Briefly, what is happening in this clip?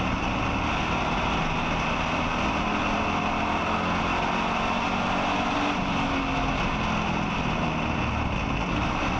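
Street stock race car's engine running hard under racing load, heard from inside the car, its pitch rising and falling as it is pushed and eased off.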